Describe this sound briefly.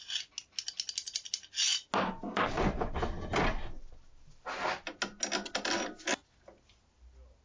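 Metal lock parts and a steel rod handled on a wooden workbench.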